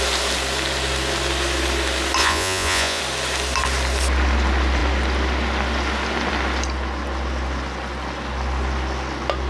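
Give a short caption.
Vegetables and noodles sizzling in a pot as they are stir-fried, with a wooden spoon stirring and knocking against the pot now and then in sharp clicks. A steady low hum runs underneath.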